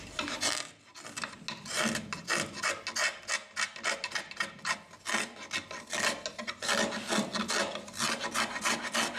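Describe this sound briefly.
Narrow-bladed Japanese carving knife (kuri kogatana) paring shavings from a wooden cup's handle: a rapid run of short, dry scraping cuts, with a couple of brief pauses.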